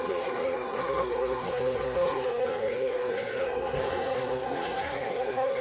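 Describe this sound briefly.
Amtrak passenger train's locomotive horn sounding a chord of several steady tones.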